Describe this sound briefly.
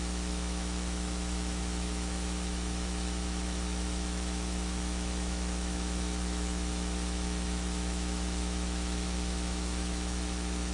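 Steady electrical hum, several low tones at once, under a constant hiss: electrical noise picked up by the recording.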